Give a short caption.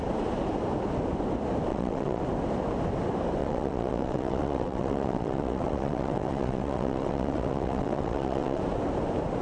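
Steady rush of wind and road noise from a motorcycle cruising at road speed, heard through a microphone on a camera mounted to the bike.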